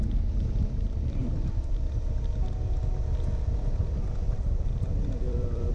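Wind rumbling over the microphone of a moving Suzuki V-Strom 650XT motorcycle, with its V-twin engine running steadily underneath at cruising speed.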